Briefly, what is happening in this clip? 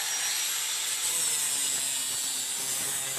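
Electric grinder working the steel of a machete blade in repeated passes.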